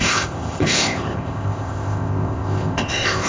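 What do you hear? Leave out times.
Kitchen knife scraping and cutting on a cutting board while tempeh is sliced and pushed aside: about half a dozen short, irregular rasping strokes.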